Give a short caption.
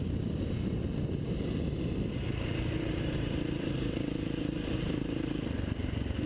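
Enduro motorcycle engine running on the move over a rough dirt trail, heard from a helmet-mounted camera.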